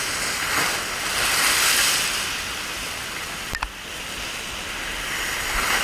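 Ocean surf washing and surging around rocks, swelling twice, with a single sharp click about three and a half seconds in.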